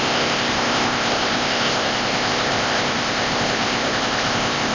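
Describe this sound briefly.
Heavy rain pouring down steadily in a thunderstorm downpour, a dense even hiss that slowly grows a little louder.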